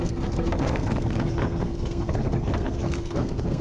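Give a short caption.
Wind buffeting the microphone over the low rumble of a moving vehicle.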